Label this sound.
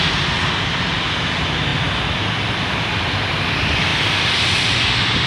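crane engine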